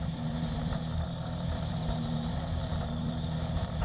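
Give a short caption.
Sea-Doo personal watercraft engine running steadily at cruising speed over the rush of water, its pitch holding nearly constant.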